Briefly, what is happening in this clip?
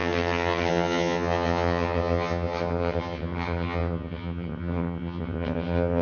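Fighter jet engine noise as the jet flies past and climbs away.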